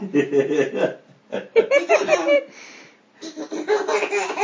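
A baby laughing hard in repeated bouts of giggles, with an adult laughing along; the laughter breaks off briefly about three seconds in.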